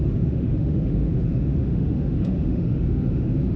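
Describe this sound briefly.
Steady cabin noise inside an Airbus A321neo in flight.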